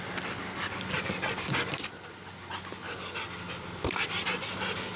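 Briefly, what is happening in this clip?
Dog panting as it plays at a tetherball, with scattered sharp knocks and clicks as the ball is batted and bitten.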